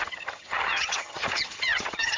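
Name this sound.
birds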